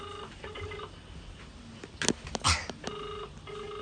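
Phone ringback tone over a smartphone's speaker while a call rings out: a double beep, a pause of about two seconds, then another double beep. Two sharp clicks sound in the gap and are louder than the tone.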